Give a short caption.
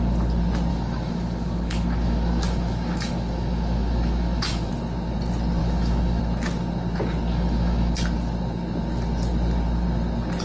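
Close-miked eating of sauced fried chicken: wet chewing and lip-smacking with scattered sharp clicks and small crunches, over a steady low hum.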